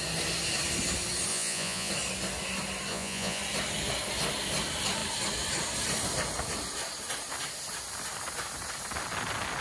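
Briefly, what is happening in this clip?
Steam locomotive 3801, a C38-class Pacific, running with steam hissing over a steady train rumble.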